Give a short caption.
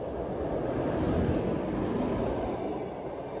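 Locomotive-hauled passenger train passing close by at speed.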